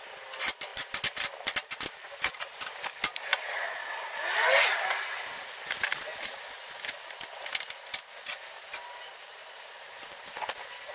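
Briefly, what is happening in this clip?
Hand-held gas torch hissing while the corner joints of a brass plate mount are soldered, with scattered clicks and taps of metal being handled.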